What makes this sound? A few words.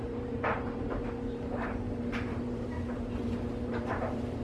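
duster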